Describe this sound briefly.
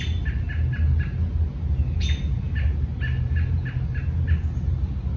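A bird calling repeatedly.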